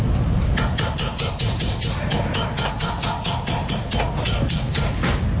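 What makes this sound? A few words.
ratchet wrench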